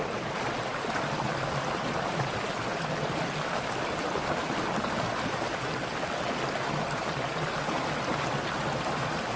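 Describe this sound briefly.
Mountain stream babbling, a steady, even rush of water that runs on without a break.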